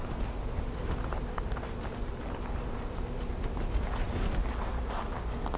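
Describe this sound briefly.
Wind buffeting the microphone, with a few sharp knocks and scrapes scattered through it as a beehive is opened and its parts handled.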